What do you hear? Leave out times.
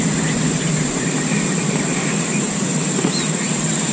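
Steady high-pitched drone of insects over quiet outdoor ambience, with a few faint clicks.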